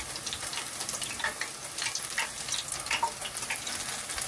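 Spoonfuls of corn fritter batter deep-frying in hot vegetable oil: steady sizzling and crackling, with a few short clicks of a metal spoon in the pot.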